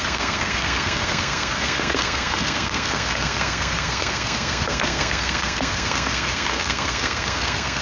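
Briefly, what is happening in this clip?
Steady rain falling.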